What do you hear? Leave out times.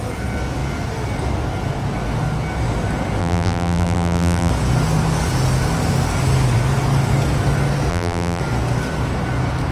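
City traffic noise.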